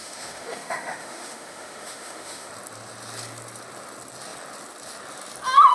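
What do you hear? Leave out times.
Water from a lawn sprinkler hissing and pattering steadily onto a wet trampoline.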